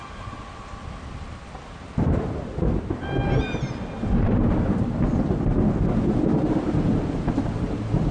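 Rain with thunder: a sharp crack about two seconds in, then a rolling rumble that swells about four and a half seconds in and keeps going. A short high call sounds briefly about three and a half seconds in.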